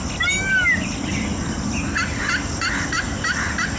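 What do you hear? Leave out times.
Indian peafowl calling.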